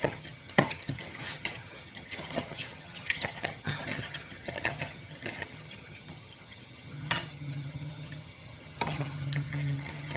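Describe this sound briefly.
Lemon halves twisted and pressed down on a plastic citrus reamer: a run of small clicks, knocks and scrapes of plastic and rind.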